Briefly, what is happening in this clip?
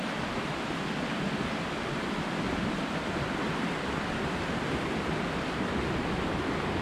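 Steady rushing of a mountain trout stream.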